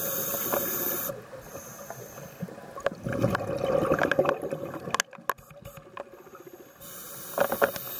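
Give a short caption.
Scuba breathing underwater through a demand regulator.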